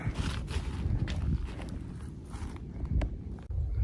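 Footsteps through dry fallen leaves on a forest floor, irregular and soft, with low rumble of wind or handling on the microphone.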